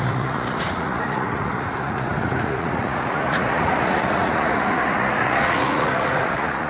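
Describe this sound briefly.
Road traffic going by on a multi-lane street, vehicles passing one after another.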